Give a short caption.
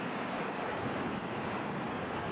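Freight train of tank wagons passing close by, a steady rushing noise of steel wheels rolling on the rails.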